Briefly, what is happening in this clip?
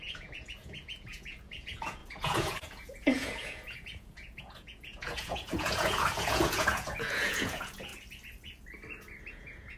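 Ducklings peeping in quick runs of short high calls while they paddle in shallow bathtub water.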